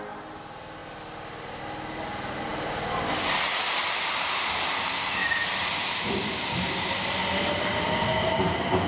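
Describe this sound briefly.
Osaka Metro 30000 series subway train pulling out of the station and accelerating away.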